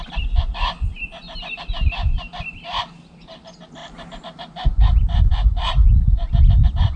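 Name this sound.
goose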